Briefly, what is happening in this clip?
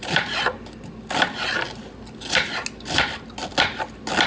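Chef's knife slicing through a raw onion on a plastic cutting board: about seven cuts, each a crisp crunch with a sharp knock on the board, coming faster after the first few.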